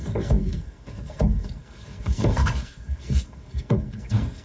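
Hands handling the water supply fittings at a toilet's shutoff valve: irregular rubbing and several light knocks.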